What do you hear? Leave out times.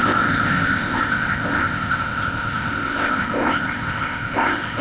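Dirt bike engine heard from the rider's helmet camera while riding, revving up hard and easing off over and over as it accelerates.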